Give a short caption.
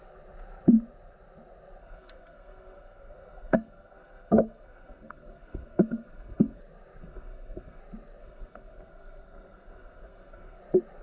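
Water slapping and knocking against a kayak's hull while it is paddled among rocks.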